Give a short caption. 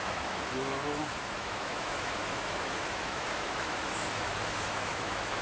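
Steady rush of a creek's flowing water.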